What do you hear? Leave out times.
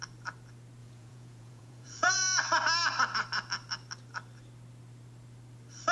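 A high-pitched, childlike cackling laugh.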